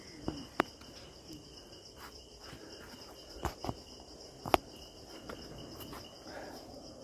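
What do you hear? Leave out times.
Forest insects calling in a steady, faint chorus held at two constant high pitches. Faint distant voices come and go, and a few sharp clicks break in.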